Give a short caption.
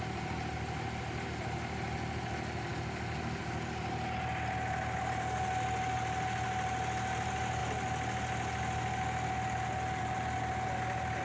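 Inboard engine of an abra, a small wooden creek ferry, running steadily under way, with a steady high whine over the low engine note.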